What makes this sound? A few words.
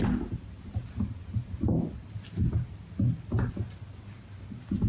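puppy and cat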